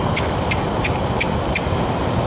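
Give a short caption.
Hoofbeats of a horse loping and turning in arena sand, faint.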